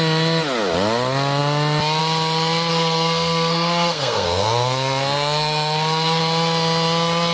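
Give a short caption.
Chainsaw running at full throttle while ripping timber lengthwise into rafters.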